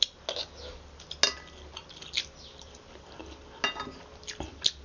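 Close-miked eating: a spoonful of kottu taken from a plate and chewed, with about six sharp clicks and smacks of spoon and mouth at uneven moments.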